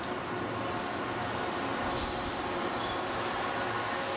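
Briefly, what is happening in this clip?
Diesel locomotive approaching while still out of sight, its engine and rolling wheels making a loud steady rumble that slowly grows louder, with faint steady higher tones.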